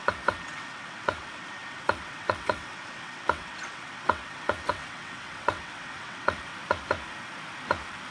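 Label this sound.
clicks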